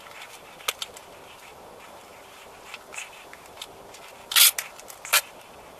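Scissors cutting thick quilting thread: two sharp snips about two thirds of the way in, the first slightly longer, after faint rustling and small ticks of the thread being handled.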